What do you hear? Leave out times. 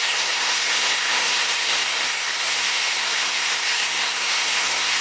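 A 1/2-inch regular (non-hammer) electric drill running steadily, a 1/2-inch carbide masonry bit boring through the far shell of a hollow concrete block wall. It starts suddenly, with a steady motor whine over the scraping of the bit against the concrete.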